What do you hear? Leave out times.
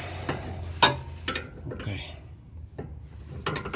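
A wrench working a nut loose on the underside of a car: irregular metallic clicks and knocks, a few of them sharper and louder, as the nut is broken free for an alignment adjustment.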